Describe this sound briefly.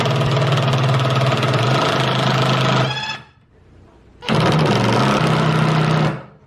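Cordless impact drivers hammering a bit against the head of a small nail: a few light knocks of the bit being set on the nail.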